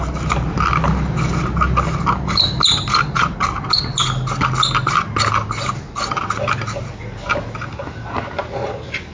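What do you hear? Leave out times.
An LED bulb's screw base being twisted into a plastic lamp socket: a run of clicks and short high squeaks of plastic and metal rubbing.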